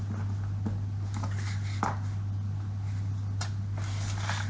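Small clicks and light scraping from handling plastic and metal laptop lid parts and screws, with one sharper click about two seconds in, over a steady low hum.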